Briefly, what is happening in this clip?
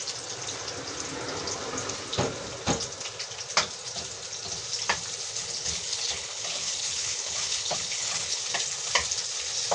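Garlic sizzling in hot oil in a frying pan, with a spatula scraping and clacking against the pan as it is stirred.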